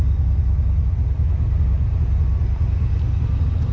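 The 1980 Pontiac Trans Am's turbocharged 4.9 V8 idling, a steady low rumble.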